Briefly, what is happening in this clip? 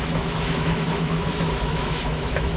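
Twin outboard motors running steadily at slow trolling speed, a constant low hum, mixed with wind and water noise.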